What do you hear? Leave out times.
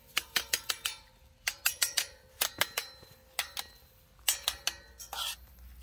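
Bursts of quick metallic clinks and rattles, each with a short ringing after it: the steel bars of a puppy pen being knocked and rattled.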